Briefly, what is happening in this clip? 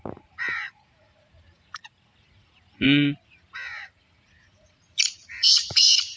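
A caged francolin (partridge) calling.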